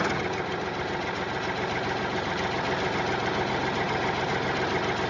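Tractor engine running steadily at idle, with a fast, even firing beat.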